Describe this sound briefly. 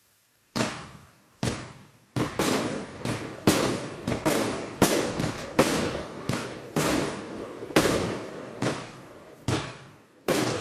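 A 1.3G 'Fire Warrior' 49-shot firework barrage firing.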